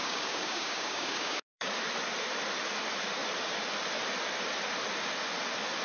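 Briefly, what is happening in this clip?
Steady rush of water from the Palia Kavala waterfall and a small forest stream splashing over rocks.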